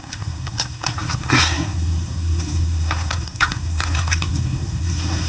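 Small plastic toy figures being handled in and out of a plastic toy car: scattered light clicks and taps of plastic on plastic, with a short louder rustle about one and a half seconds in.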